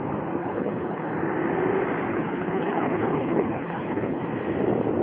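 Road traffic: a car driving past on a town street, a steady rush of engine and tyre noise that swells slightly in the middle.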